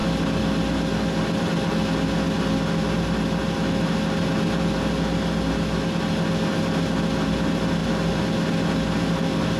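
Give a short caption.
Star CNC tool and cutter grinder running its cycle: a diamond wheel grinding the cutting edge relief on a carbide drill under oil coolant. A steady whir with one constant whine and no breaks.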